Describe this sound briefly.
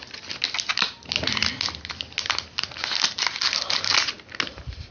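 Ink cartridge packaging crinkling and tearing as it is cut with scissors and pulled open by hand.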